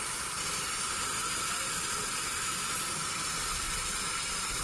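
Steam hissing steadily from Bulleid West Country class Pacific steam locomotive No. 34007 Wadebridge as it stands in the station.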